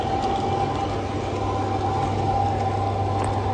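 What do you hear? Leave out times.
Garden-railway model train, an electric locomotive hauling coaches, running on the track: a steady motor whine over a light wheel rumble that slowly fades as the train draws away.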